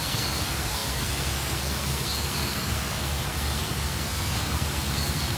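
Meadow ambience: steady wind with a low rumble and an even hiss, and a few faint, short, high bird calls scattered through it.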